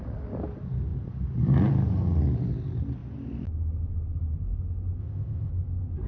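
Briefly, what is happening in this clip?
Stock C8 Corvette's 6.2-litre V8 at full throttle down a drag strip, its pitch climbing and stepping down at each quick upshift as the car pulls away.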